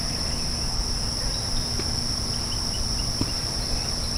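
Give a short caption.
Steady chorus of crickets trilling, a continuous high ringing that never breaks, with a low rumble underneath and a few faint clicks.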